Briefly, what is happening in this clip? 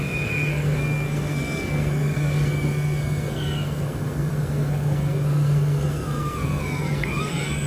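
Small electric RC plane, an E-flite UMX Turbo Timber Evolution, flying on a 2S pack: its motor and propeller whine in flight.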